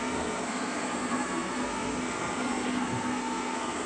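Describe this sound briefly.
Murka AVG LRP-1200-5-LD aerated concrete cutting line running: the electric drives of its saw heads give a steady hum with a higher tone over constant machine noise.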